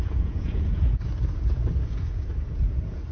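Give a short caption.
In-cabin road noise of a lifted Subaru Forester crawling along a rough dirt forest road: a steady low rumble of tyres on gravel and working suspension, with a few sharp knocks and jolts from ruts and rocks.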